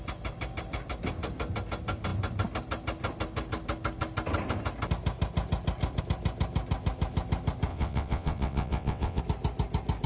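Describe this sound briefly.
Diesel engine of a Sumitomo SH130 hydraulic excavator running close by while it digs, a steady, evenly pulsing throb.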